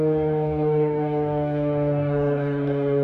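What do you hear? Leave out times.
Modified Federal Signal Model 5B single-phase fire siren winding down after a test, one loud steady tone slowly falling in pitch.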